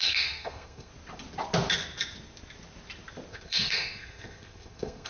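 Handheld training clicker clicking three times, about a second and a half to two seconds apart, each a quick double click.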